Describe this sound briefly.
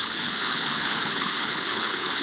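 A diesel engine idling with a steady hum, with voices.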